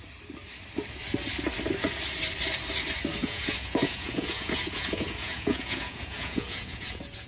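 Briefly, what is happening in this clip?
Food frying in a wide pan over a wood fire, sizzling with sharp pops now and then.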